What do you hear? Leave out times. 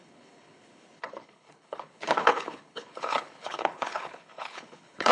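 Steel and friction clutch plates from a Harley Sportster's clutch clinking and clicking against each other and the clutch hub as they are pried off and handled.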